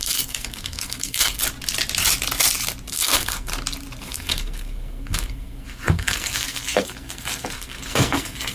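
A Panini Obsidian football card pack's wrapper being torn open and crinkled as the stack of cards is pulled out, in irregular crackles with one sharp, louder crackle about three seconds in.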